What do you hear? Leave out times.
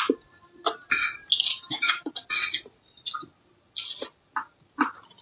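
Close-up eating sounds of fried instant noodles being forked up and chewed: short wet mouth noises and light clicks of a fork on the plate.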